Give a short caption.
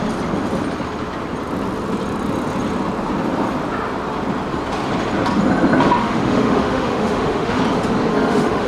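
A two-car high-floor tram running past close by on street track, its wheels rumbling on the rails.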